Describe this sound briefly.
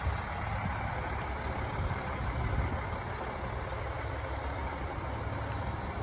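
Scania P94D300 truck's 9-litre five-cylinder diesel engine idling steadily.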